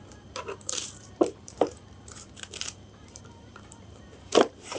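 A cardboard box being handled and opened: tape peeled and torn off the cardboard, with rustles and a few sharp knocks of the box against the table, the loudest near the end.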